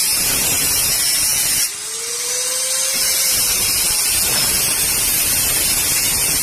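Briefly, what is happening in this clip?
Angle grinder cutting through the steel shell of a refrigeration filter drier, in about four spells of cutting with a rising whine at each break.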